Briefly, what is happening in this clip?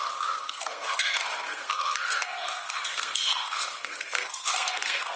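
Close crunching and chewing as hard, brittle sticks resembling slate pencils and slabs resembling baked clay are bitten, with many irregular cracks and crackles. A faint steady hum sits underneath.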